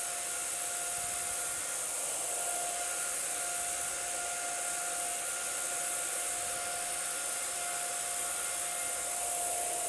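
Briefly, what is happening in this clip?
TIG welding arc from a Lincoln Electric Aspect 375 burning steadily during a vertical-up root pass.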